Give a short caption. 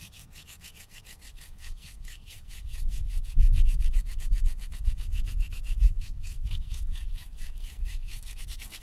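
Hand-drill fire making: a wooden spindle is spun back and forth between the palms and grinds in the notched socket of a wooden hearth board, making an even, rapid rhythm of rubbing strokes as it works up an ember.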